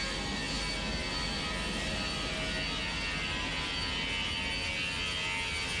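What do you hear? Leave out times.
Vertical panel saw running and cutting a black plywood sheet: a loud, steady motor whine with a high fixed tone.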